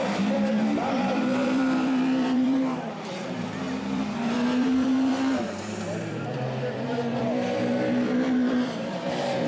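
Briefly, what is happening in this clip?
Bilcross race car engines revving hard, their pitch climbing and dropping again and again through gear changes, with tyres skidding on loose gravel.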